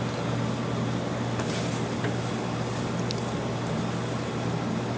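Steady low machine hum under an even hiss, with one faint tick about three seconds in.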